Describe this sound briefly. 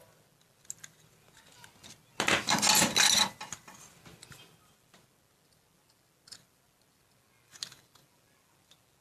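Plastic housing of a compact fluorescent bulb being pried apart by hand: scattered faint clicks.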